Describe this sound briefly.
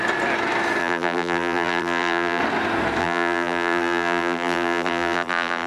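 Hydrema MX14 mobile excavator running with a steady hydraulic whine while an Engcon tiltrotator-mounted plate compactor works through wood mulch.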